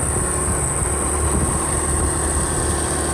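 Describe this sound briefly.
Steady low rumble of a running vehicle, with a constant high hiss over it.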